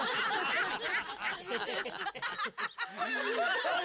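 Live audience laughing and chuckling after a punchline, many voices overlapping.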